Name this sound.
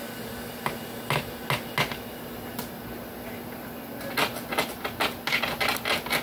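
clicking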